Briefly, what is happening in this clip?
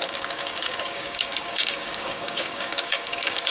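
Scattered small clicks and taps of a screwdriver working the screws of a laptop's plastic rear service panel.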